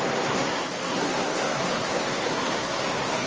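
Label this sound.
stream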